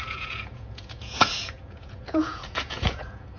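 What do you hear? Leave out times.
A plastic yogurt cup being handled and its sealed foil lid peeled back: a scatter of sharp plastic clicks and crinkles.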